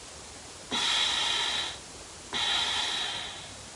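Two long, faint breaths pushed out through the nose, one after the other, each lasting about a second: a two-stroke exhale in a paced breathing exercise.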